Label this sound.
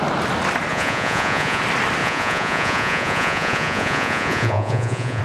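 tennis rally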